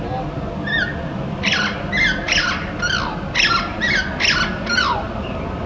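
Russet sparrow chirping: a run of about nine short chirps, each sliding down in pitch, roughly two a second, starting about a second in and stopping just after five seconds. A steady low rumble runs underneath.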